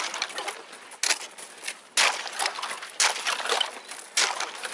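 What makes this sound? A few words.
breaking ice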